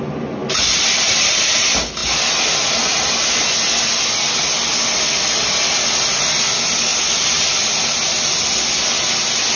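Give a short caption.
Everlast 50 A plasma cutter running at 38 A and 70 psi, cutting 1.6 mm hot-rolled steel.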